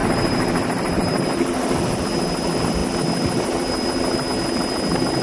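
Steady engine drone.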